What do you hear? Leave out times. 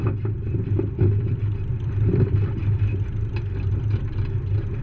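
7ECA Citabria's piston engine and propeller running steadily while the plane taxis over a grass strip, with frequent rattles and clatter from the airframe rolling over rough turf.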